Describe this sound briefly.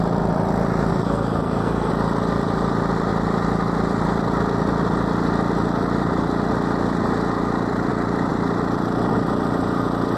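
Gas snowblower engine running steadily under load while the auger and chute throw snow.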